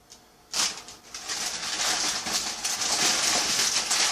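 Loud crinkling and rustling of paper and plastic food wrapping, starting suddenly about half a second in and continuing without a break.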